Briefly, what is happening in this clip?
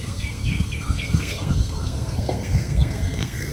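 Several birds chirping and calling in short, often repeated notes, over a steady low rumble.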